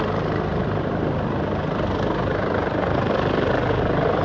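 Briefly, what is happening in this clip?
Los Angeles Fire Department helicopters flying low overhead: loud, steady rotor and turbine-engine noise that swells and eases a little as they circle.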